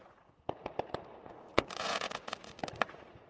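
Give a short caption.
Backyard consumer fireworks going off.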